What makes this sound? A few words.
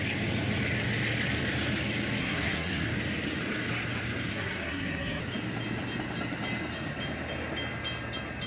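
train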